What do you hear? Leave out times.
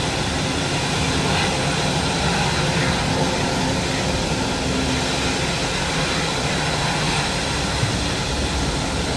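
Boeing 777-200ER's twin turbofan engines running steadily as the jet taxis slowly away: a continuous rush with a faint steady whine in it.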